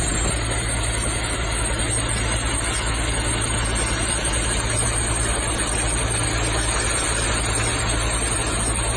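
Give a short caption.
Loud, steady roar of rushing air and jet engines from a jet-powered wing flight, with a low hum underneath.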